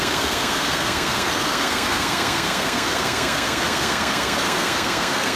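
Steady rushing noise of ocean waves breaking, with a split-second drop-out in the sound just at the start.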